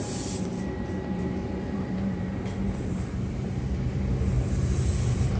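Melbourne High Capacity Metro Train running slowly along the platform: a steady electric hum with rail rumble and a brief whine near the start.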